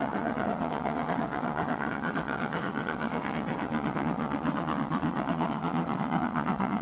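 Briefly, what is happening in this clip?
LMS Jubilee class three-cylinder steam locomotive working hard up a bank with a heavy train.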